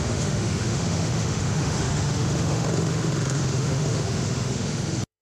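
A steady low rumble with a hiss over it, breaking off for a moment near the end.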